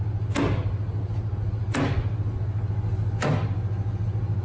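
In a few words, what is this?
magnet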